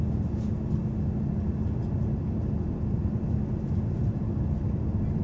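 Cabin noise of a Boeing 787-9 airliner on approach: a steady low drone of its General Electric GEnx engines and rushing air, with a constant hum under it.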